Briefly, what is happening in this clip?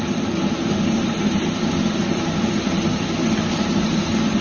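Bolognese mince frying in a pan on a gas stove: a steady sizzle with a low hum underneath.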